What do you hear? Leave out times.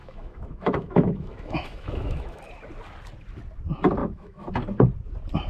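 Water slapping irregularly against the hull of a small boat at sea, several short splashes over a steady low rumble.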